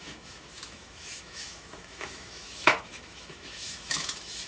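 Paper towel wiping oil paint off a wooden palette: soft scuffing and rubbing strokes, with one sharp tap about three seconds in and a quick burst of scrubbing just after four seconds.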